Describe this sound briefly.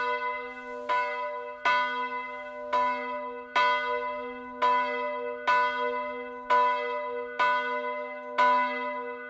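Swinging church bell of about 350 kg, cast in bronze in 2000 by Janusz Felczyński's foundry and tuned to B, starting up under its automated drive.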